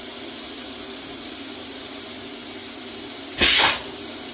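Steady hiss with a faint low hum underneath, broken once, about three and a half seconds in, by a short loud rush of noise.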